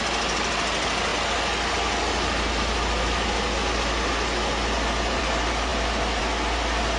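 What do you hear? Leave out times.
A 2019 Detroit Diesel DD13 inline-six truck diesel engine running steadily at a constant speed on a test stand during a test run of the used engine.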